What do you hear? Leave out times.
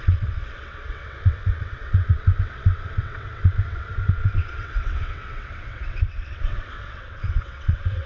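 A racing go-kart lapping an indoor track, heard from on board: the kart's motor holds a pitched tone that glides up and down with speed through the corners, over a heavy low rumble.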